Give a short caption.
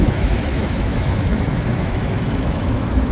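Street traffic: a steady low rumble of cars and buses on a multi-lane city road.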